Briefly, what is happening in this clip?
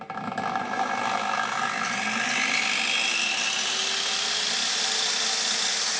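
Large angle grinder with a diamond cutting disc, run with no load as a test of its newly fitted rocker switch.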